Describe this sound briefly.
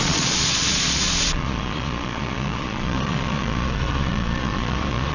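Powder-coating spray gun hissing with a loud, even rush of compressed air, over a steady low machine hum.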